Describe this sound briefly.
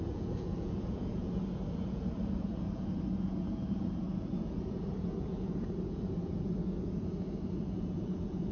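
Steady low rumble of a Boeing 787-10 airliner in flight, heard inside its lavatory.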